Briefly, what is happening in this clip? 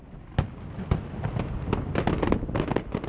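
Distant fireworks display.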